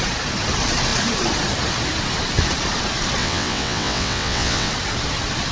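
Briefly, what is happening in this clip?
Rain beginning to fall on the trees and undergrowth, a steady rushing hiss with a low rumble and a few faint knocks.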